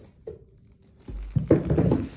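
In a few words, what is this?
bubble wrap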